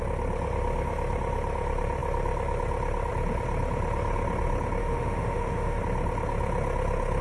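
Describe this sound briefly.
A 2000 John Deere 6410L tractor's 4.5 L four-cylinder turbocharged diesel engine idling steadily.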